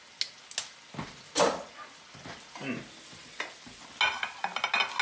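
Metal kitchen tongs clicking and tapping as pasta is lifted from a plastic colander onto a plate, then a quick cluster of louder metal clanks with a brief ringing from a skillet and utensils being handled on the stove about four seconds in.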